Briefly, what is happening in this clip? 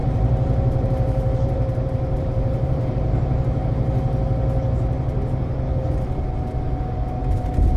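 Scania Citywide Interurban bus heard from inside while driving.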